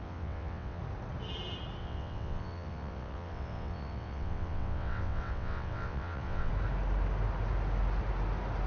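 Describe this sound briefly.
Steady low rumbling ambient noise fading in and slowly growing louder.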